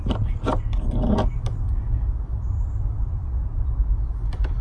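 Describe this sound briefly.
Light metallic clicks and clinks of small steel parts being handled: diesel glow plugs and multimeter test probes.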